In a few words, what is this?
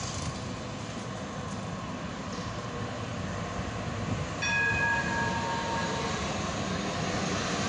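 tram gong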